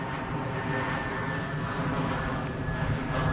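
Steady drone of an aircraft passing overhead, holding at an even level with a faint steady whine on top.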